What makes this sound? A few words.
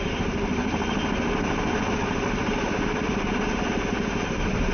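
helicopter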